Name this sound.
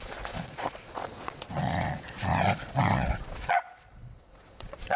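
dog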